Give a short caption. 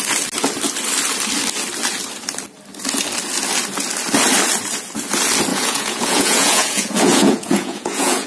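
Plastic courier mailer bag crinkling and tearing as it is cut open and pulled apart by hand, with a couple of brief pauses.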